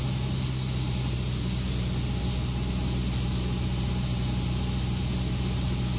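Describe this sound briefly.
Cessna 150's four-cylinder Continental O-200 engine and propeller droning steadily from inside the cockpit, at reduced power on final approach to land.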